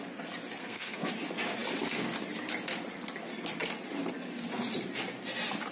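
Scattered light clicks and rustles at irregular moments over a steady hiss, the sound of paper puppet cutouts being handled and moved.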